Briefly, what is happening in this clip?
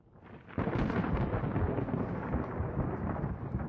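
A thunderclap.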